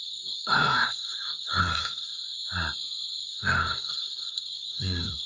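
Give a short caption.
Steady, high-pitched insect chorus droning without a break.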